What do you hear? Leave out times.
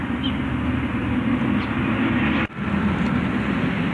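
Outdoor ambience.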